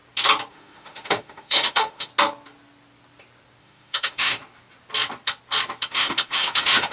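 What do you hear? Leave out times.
Socket wrench and metal fittings working on a Suzuki Hayabusa's exhaust mounting bolts.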